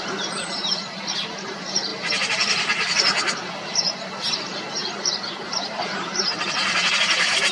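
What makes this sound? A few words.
magpie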